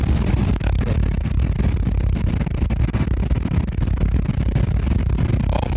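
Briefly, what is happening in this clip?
Steady rumble of road, wind and engine noise inside a car's cabin while driving on a highway, loudest in the low end.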